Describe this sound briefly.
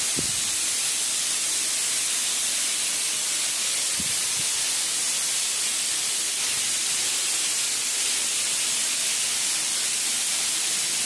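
Airless wall-spray gun hissing steadily as it sprays a coating onto a wall.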